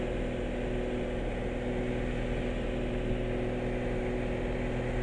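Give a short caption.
Piper Saratoga's six-cylinder piston engine and propeller droning steadily at climb power, heard inside the cabin as an even hum with several constant tones.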